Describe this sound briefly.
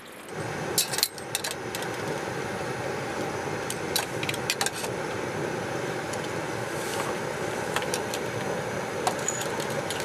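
Clinks and knocks of dishes and utensils being handled, in scattered short bursts.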